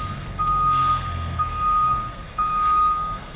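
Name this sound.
reversing alarm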